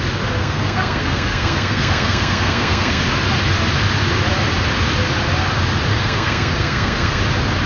monheim, rathaus center, besucher + einkaufswagen
nachmittags in der einkaufspassage rathaus center, passanten, jugendliche, eine lange reihe von einkaufwagen
soundmap nrw:
social ambiences, topographic fieldrecordings